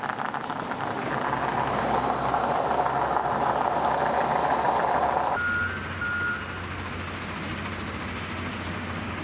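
Steady rushing noise of a moving vehicle. About five and a half seconds in, it cuts abruptly to a quieter, steady low engine hum of construction machinery, with a few short high beeps just after the change.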